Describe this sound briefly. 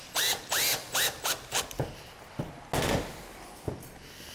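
Cordless drill driving a roofing screw into a corrugated steel roof sheet.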